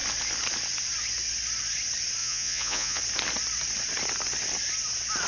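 Outdoor ambience: scattered light clicks and rustles, like handling gear or footsteps, over a steady high hiss. A few short chirps come in a small run about halfway through, and again near the end.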